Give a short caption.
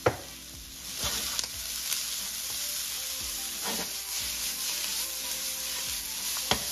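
Onions and string beans sizzling in a hot nonstick wok as they are stir-fried with a wooden spatula.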